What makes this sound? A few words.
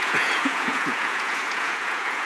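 applause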